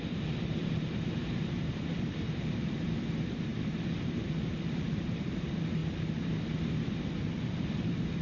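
Extra 300L's six-cylinder Lycoming engine and propeller droning steadily at constant power.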